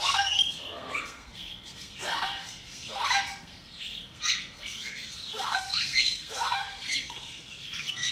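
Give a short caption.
Green-cheeked conure chirps and chatter.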